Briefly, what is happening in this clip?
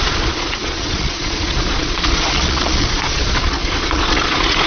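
Wind rushing over the microphone with road and tyre noise while riding a bicycle: a steady rumbling hiss with small crackles.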